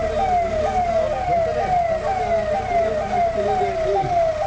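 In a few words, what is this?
siren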